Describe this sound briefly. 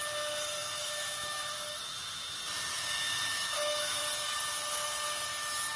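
CNC router spindle whining steadily as its bit cuts decorative grooves into a wooden door panel, over a steady hiss, with a few brief sharp crackles.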